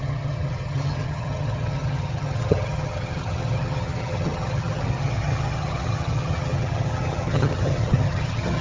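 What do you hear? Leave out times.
Ford Bronco Sport Sasquatch's engine running at low revs as the SUV crawls over rocks off-road.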